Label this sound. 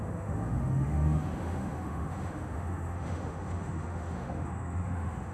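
ambient noise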